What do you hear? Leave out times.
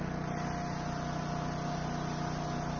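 Compressed-air gravity-feed spray gun hissing as it sprays a clear coating onto painted steel.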